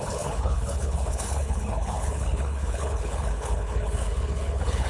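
Ponsse Buffalo forwarder's diesel engine running steadily as its hydraulic crane swings and works the grapple on a log.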